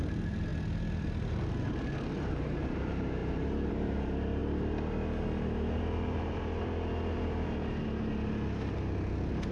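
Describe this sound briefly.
Vehicle engine running continuously under way, its pitch drifting gently up and down.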